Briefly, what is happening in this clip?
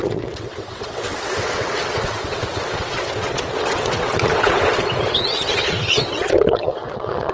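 Small waves splashing and sloshing in shallow water against a catamaran's hulls, with wind on the microphone.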